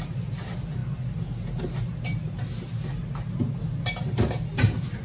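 Steady low drone of commercial kitchen equipment at a wok station, with scattered clinks and clanks of metal cookware and utensils. A cluster of sharper clatters comes about four seconds in, the loudest one near the end.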